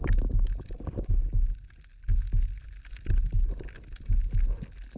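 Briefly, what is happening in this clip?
Underwater water noise against a speargun-mounted camera.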